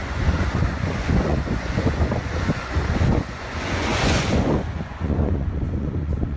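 Amtrak Acela Express high-speed trainset passing close by at speed: a loud rush of air with wheel rumble and low thumping, and wind buffeting the microphone. The rush surges about four seconds in.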